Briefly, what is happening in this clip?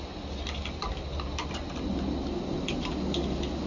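Scattered light clicks and ticks of an arrow being pushed back along the rail of a Barnett Hyper Raptor crossbow. The slight click is not the nock seating against the string, so the arrow is not yet fully home.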